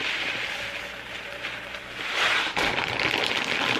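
Uncooked jasmine rice pouring from a plastic bag into a glass container: a steady patter of grains, getting louder about halfway through, with the plastic bag crinkling.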